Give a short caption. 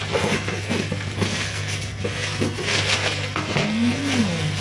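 Plastic bubble wrap crinkling and rustling, with many small crackles and snaps, as it is cut with scissors and pulled off a boxed item. A brief hum of voice comes a little after the midpoint.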